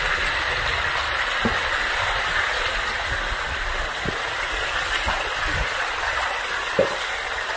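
Creek water flowing steadily, an even rushing hiss, with a few faint knocks and one sharper knock about six and a half seconds in.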